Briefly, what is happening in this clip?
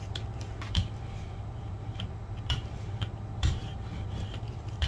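Scattered light clicks and taps of paint supplies being handled on a work table, about half a dozen, over a steady low hum.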